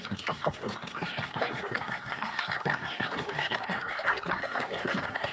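Water pouring steadily from a plastic jerrycan into a shallow clay bowl, trickling and splashing into the water already in it.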